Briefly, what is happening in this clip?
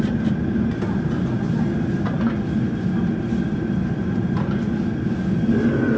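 Gas wok burner running with a steady roar while a bamboo wok brush scrubs and a metal ladle scrapes and knocks against the wok, the wok being rinsed and cleaned on the flame.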